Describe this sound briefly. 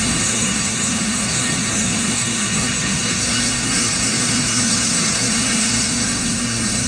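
AC TIG welding arc on thin, very hot aluminum from a Titanium TIG 200 welder, buzzing steadily.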